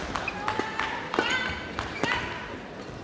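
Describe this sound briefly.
Badminton play echoing in a large sports hall with several courts in use: sharp racket hits on the shuttlecock and footfalls on the court, with shouts and voices of players.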